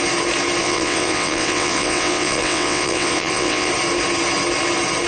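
KitchenAid stand mixer running at speed 3 to 4, its motor a steady hum as it drives the food strainer attachment's turning screw, pressing tomatoes through to make juice.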